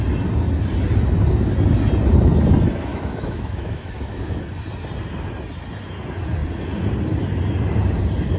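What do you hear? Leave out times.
Florida East Coast freight cars rolling past.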